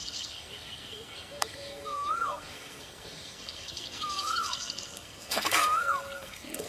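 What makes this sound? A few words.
bird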